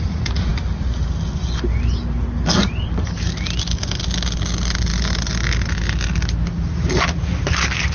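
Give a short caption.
A squeegee and paper rubbing over a vinyl decal's transfer tape on a golf cart's glossy plastic body in repeated scraping strokes, with paper crinkling and tape being peeled away. A few short rising squeaks and small clicks.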